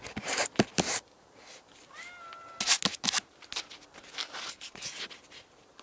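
A domestic cat meows briefly a couple of times, the clearest call rising in pitch about two and a half seconds in, among loud scraping and knocking as a foam insulation board is handled.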